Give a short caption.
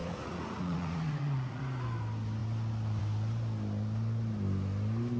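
Off-road vehicle engine revving, its pitch falling, rising and falling again.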